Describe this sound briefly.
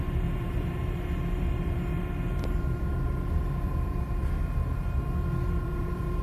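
Electro-hydraulic power pack of a rescue boat davit running steadily under load, a low rumble with a constant hum, while the davit arm swings out over the ship's side.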